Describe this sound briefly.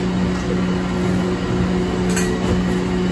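Light knocks and clinks of kitchen work, a knife on a wooden cutting board and dishes being handled.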